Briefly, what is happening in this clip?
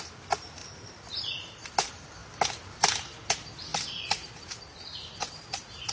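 A woodpecker chiselling into a tree trunk with its bill.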